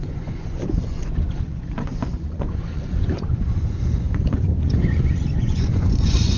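Wind rumbling steadily on the microphone on an open boat at sea, with a few light clicks. A hiss comes in near the end.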